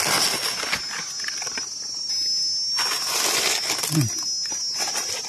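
Dry leaf litter rustling in short bursts as hands pick through it, over a steady high-pitched insect drone.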